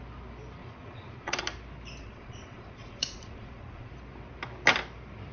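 Three short, sharp snips and clicks about a second and a half apart: scissors cutting yarn and being handled on a wooden tabletop.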